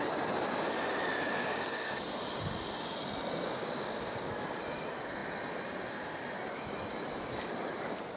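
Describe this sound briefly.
Steady outdoor rush of wind and waves with a Traxxas TRX-4 RC rock crawler's small electric motor and drivetrain whining faintly as it climbs.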